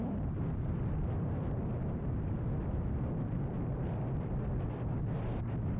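CFMoto Papio motorcycle engine running under way, its note dipping and climbing again right at the start, buried under heavy wind noise on the microphone.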